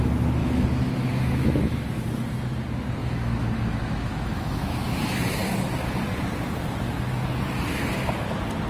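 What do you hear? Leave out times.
Road traffic on a city street: cars running and passing, a steady engine hum and tyre noise.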